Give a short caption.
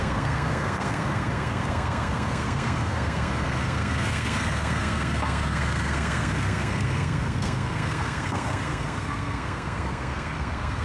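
Steady street traffic noise, a low rumble of passing cars and motorbikes, with a few brief sharp clicks.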